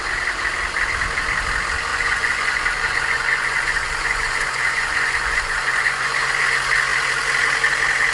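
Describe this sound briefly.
AM General M1165 Humvee's 6.5-litre turbocharged diesel V8 idling steadily, with a steady high-pitched whir over the low engine note.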